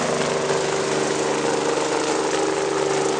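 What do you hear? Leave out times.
Rescue helicopter flying past, its engines and rotor making a steady mechanical hum.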